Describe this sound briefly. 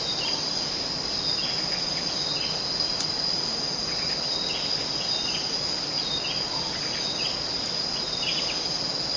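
Tropical rainforest insect chorus: a steady, unbroken high drone in two bands.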